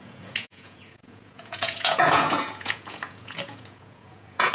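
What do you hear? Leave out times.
Metal kadai and stainless-steel bowl clattering and scraping as chicken curry is served out of the pan: a small click.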